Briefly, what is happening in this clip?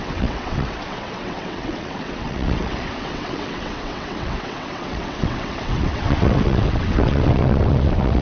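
Creek water spilling over a rock ledge in a steady rush.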